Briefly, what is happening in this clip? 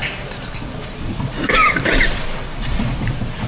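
Audience members in a lecture hall murmuring quietly and coughing.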